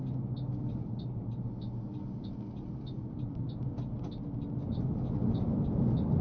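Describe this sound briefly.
A three-axle coach's diesel engine running under way, with road noise, heard from inside the cab.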